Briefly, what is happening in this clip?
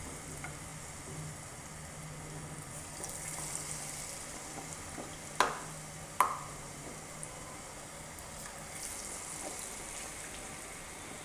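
Batter-coated potato slices deep-frying in hot oil in a small saucepan, a steady sizzling hiss.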